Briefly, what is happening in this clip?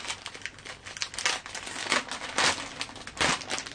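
Wrapping on a new kerosene heater wick crinkling as the wick is handled and unwrapped: a continuous run of irregular crackles and rustles.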